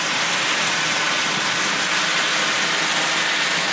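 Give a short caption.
Sandvik QI441 mobile impact crusher and screening plant running: a steady, dense mechanical din of engine, crushing and stone pouring off the conveyors.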